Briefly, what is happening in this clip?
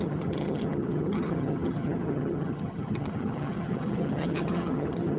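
Wind buffeting the microphone aboard a sailboat under sail: a steady low rumble.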